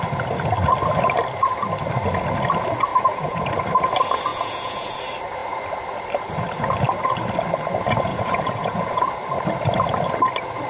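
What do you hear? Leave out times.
Scuba diver breathing through a regulator, heard underwater.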